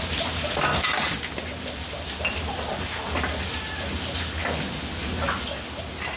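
Metal parts of a soybean grinder clinking and knocking as the shaft and its bearing housing are worked loose and pulled out by hand, with a burst of knocks about half a second in and lighter clinks after. It is the dismantling for a bearing swap, the old bearing's cage being broken.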